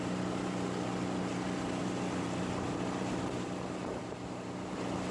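Motor of an inflatable boat running steadily under way: a steady low engine hum under a rushing hiss of wind and water, easing slightly about three and a half seconds in.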